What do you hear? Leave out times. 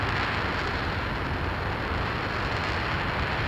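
RS-25 liquid-hydrogen/liquid-oxygen rocket engine firing on a test stand in a static hot-fire test: a steady, even hiss over a deep rumble, with no pitch and no breaks.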